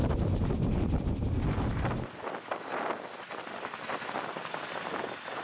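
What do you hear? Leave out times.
Boeing CH-47 Chinook tandem-rotor helicopter running: steady, heavy rotor and turbine-engine noise.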